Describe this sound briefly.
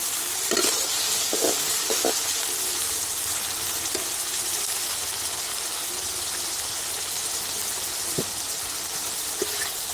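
A metal spatula scraping and knocking against a metal wok as onions and chopped vegetables are stirred in oil.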